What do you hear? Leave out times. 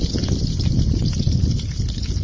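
Green chillies frying in hot oil in an aluminium kadai over a wood fire.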